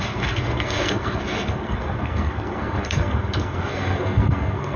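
A metal spoon scraping and clicking as it scoops food in a styrofoam takeaway box, with a dull thump about four and a half seconds in.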